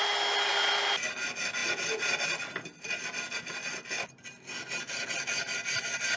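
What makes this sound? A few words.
cordless drill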